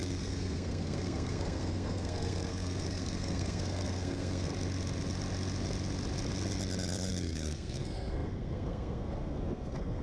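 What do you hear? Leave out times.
Motorcycle engine running at a steady cruising note under wind rush.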